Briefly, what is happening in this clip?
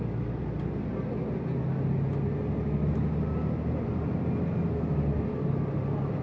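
Inside an articulated New Flyer Xcelsior XN60 natural-gas bus under way: engine and drivetrain running, with a whine that slowly rises and falls as the bus changes speed, over road noise.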